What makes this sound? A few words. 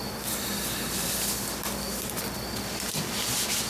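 room tone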